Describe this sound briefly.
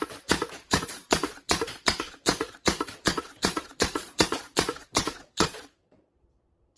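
3D-printed semi-automatic HPA (high-pressure air) foam-dart blaster.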